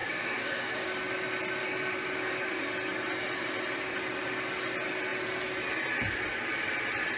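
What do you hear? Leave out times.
Rug Doctor shampooer's vacuum motor running steadily with a whooshing hiss as the upholstery tool is worked over a cloth seat.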